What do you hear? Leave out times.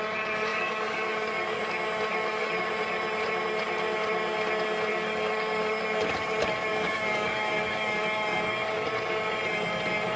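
Starfrit electric spiralizer's motor running steadily while it cuts a zucchini into spiral noodles.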